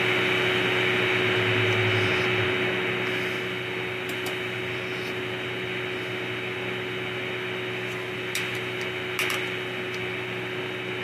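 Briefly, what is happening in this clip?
Steady electrical hum and hiss with one constant tone, broken by a handful of faint clicks.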